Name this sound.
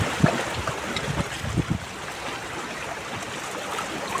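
waves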